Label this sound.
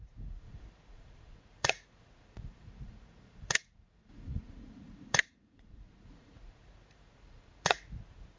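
air pistol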